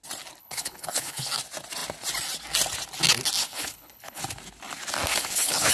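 Polystyrene packing peanuts rustling and scraping as a hand rummages through them in a cardboard box, a busy run of crackles that starts just after the beginning.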